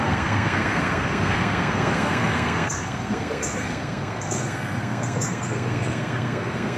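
A steady rushing noise, then from about three seconds in a small bird chirping repeatedly in short, high notes over a low, steady hum.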